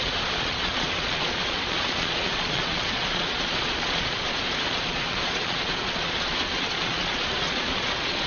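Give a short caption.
Steady rainfall: an even hiss of rain with fine patter of individual drops, unchanging throughout.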